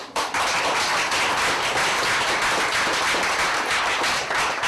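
Audience applauding, a dense, loud clapping that starts about half a second in and tails off near the end.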